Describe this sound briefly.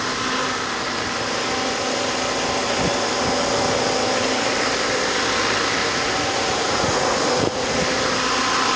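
Electric RC helicopter (Ikarus Eco 8 in a JetRanger scale body) hovering, a steady motor and rotor whine whose pitch wavers a little as it holds position.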